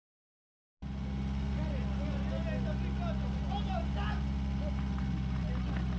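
PS12 portable fire pump with a 1200 cc engine running steadily at high speed, cutting in abruptly about a second in, with voices over it.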